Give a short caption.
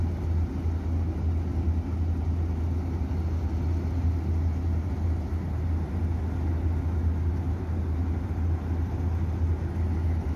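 Dasmesh 912 combine harvester running, its engine and threshing machinery giving a steady low drone.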